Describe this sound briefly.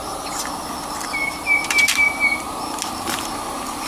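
Insects chirring steadily with a fast pulsing trill, under a few sharp clicks and knocks of fishing tackle being handled.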